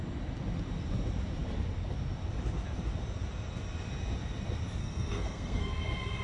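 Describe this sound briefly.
Lumo Class 803 electric multiple unit passing close by with a steady rumble of wheels on rail.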